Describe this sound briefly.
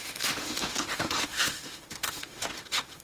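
Thin laser-cut plywood puzzle sheets and their box being handled: irregular rustling and scraping as the sheets slide against each other and the packaging, with scattered light clicks and knocks.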